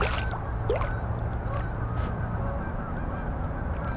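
A hooked largemouth bass splashing and thrashing at the water's surface beside the boat, with splashes near the start and again near the end, over a steady low hum and faint short calls in the background.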